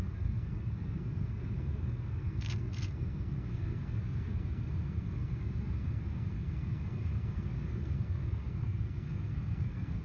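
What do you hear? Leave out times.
Cabin noise of a Boeing 777-200ER on approach, heard from a window seat over the wing: a steady low rumble of the GE90 engines and rushing air past the extended flaps.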